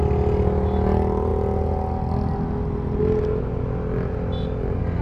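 Bajaj Dominar 400's single-cylinder engine running as the motorcycle rides along the road.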